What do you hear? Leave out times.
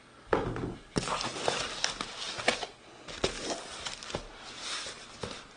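Cardboard shipping box being opened.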